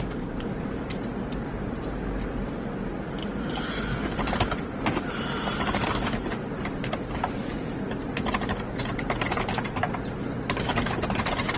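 Typing on a computer keyboard: quick, uneven key clicks coming in runs with short pauses.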